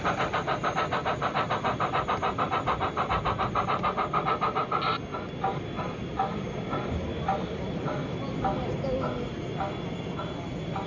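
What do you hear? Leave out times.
Sound-fitted (DCC) O gauge model French steam locomotive chuffing rapidly, with evenly spaced exhaust beats and hiss through its onboard speaker.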